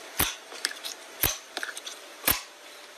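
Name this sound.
slime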